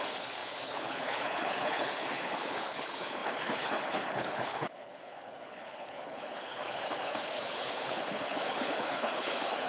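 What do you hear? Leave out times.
TTC T-1 subway train running past on open track, its wheels rumbling and clattering over the rails and switches, with repeated short, high-pitched wheel squeals.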